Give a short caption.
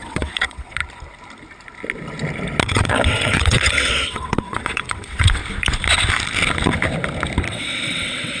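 Scuba diver breathing through a regulator underwater.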